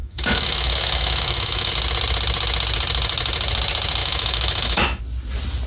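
Electric fuel pump of a 1984 Honda Shadow 700 running on a booster box with its outlet line disconnected, a rapid steady ticking buzz that switches on abruptly about half a second in and cuts off about five seconds in. The pump is weak, delivering only about two ounces in the five-second run.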